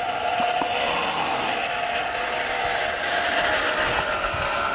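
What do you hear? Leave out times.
Garden-railway model of the Burlington Zephyr streamliner running along its track on a single motor, its rear motor removed: a steady whine of the motor and gearing with wheels rolling on the rails, slowly growing louder.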